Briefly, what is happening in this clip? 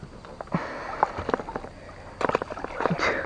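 Irregular sharp clicks and light knocks.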